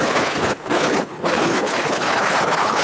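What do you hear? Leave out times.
Heavy wind noise buffeting the microphone of a moving camera, a loud steady rush that drops out briefly several times.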